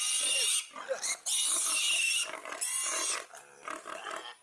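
Pig squealing in distress as it is handled: three long, shrill squeals of about a second each, followed by quieter, shorter sounds near the end.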